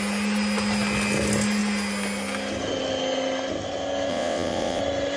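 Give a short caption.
Electric hand mixer running steadily, its beaters whirring through butter and brown sugar in a stainless steel bowl as the two are creamed together.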